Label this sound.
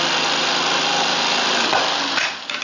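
jigsaw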